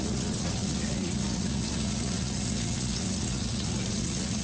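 Bacon pieces frying in a skillet, a steady even sizzle, over a steady low hum.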